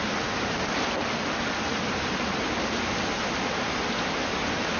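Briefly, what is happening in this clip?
Heavy rain falling steadily, a dense even hiss with a few sharper drop hits.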